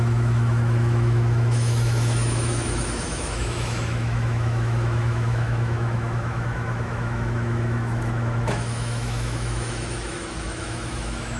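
Steady industrial plant machinery drone: a strong low hum with higher hum tones over a constant noise bed. A faint high whine comes in twice, and a single sharp click sounds about nine seconds in.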